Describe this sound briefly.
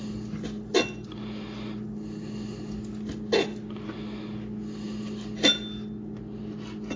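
Kitchen knife slicing an octopus tentacle into small pieces on a plastic cutting board, the blade knocking sharply on the board as it cuts through.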